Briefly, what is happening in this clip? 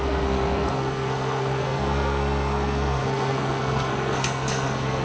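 Bobcat E20 mini excavator's diesel engine running steadily.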